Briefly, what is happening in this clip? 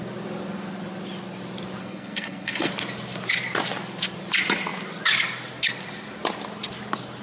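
Tennis ball struck by rackets and bouncing on a hard court.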